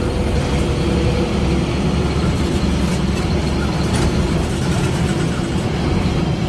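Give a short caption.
Interior of a 2002 Gillig Advantage LF30 transit bus under way, with its Cummins ISC diesel engine and Voith automatic transmission running steadily under the road and body noise.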